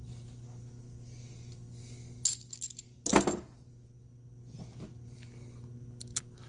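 Sharp metallic clicks and clinks of pliers and the pulled-out gearbox detent sleeve being handled against metal. A loud cluster of clinks and a heavier knock come about two and a half to three and a half seconds in, with a single click near the end.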